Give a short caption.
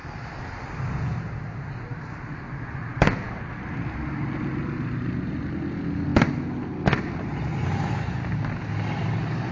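Aerial fireworks shells bursting, more than a dozen sharp booms at irregular intervals, some in quick pairs, over a steady low background rumble.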